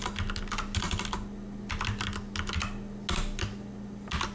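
Typing on a computer keyboard: quick runs of keystrokes, then a few single, harder key presses near the end.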